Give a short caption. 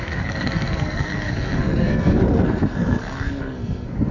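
Radio-controlled model airplane flying past overhead, its motor drone shifting up and down in pitch as it passes.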